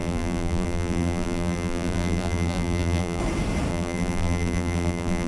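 Taiwan Railway electric locomotive E403 and its train moving past at low speed: a loud, steady mechanical rumble with a thin steady whine above it.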